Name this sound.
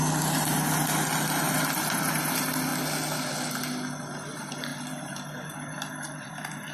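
van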